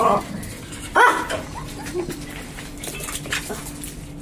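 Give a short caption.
Dogs yelping and barking.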